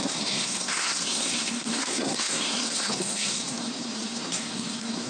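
Cold water from a garden hose spray nozzle splashing over a man's head and body, in uneven spurts of hiss and patter that die down in the last couple of seconds.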